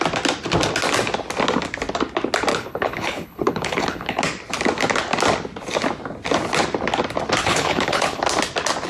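Plastic snack bag crinkling and crackling irregularly as hands squeeze and work it.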